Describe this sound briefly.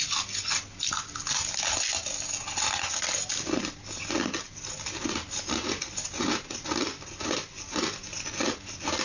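A person biting and chewing hard ice, a dense run of sharp crunches throughout.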